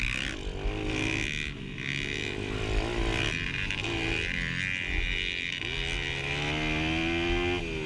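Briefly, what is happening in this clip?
Dirt bike engine racing around the track, its pitch rising and falling repeatedly as the rider opens and closes the throttle through the gears.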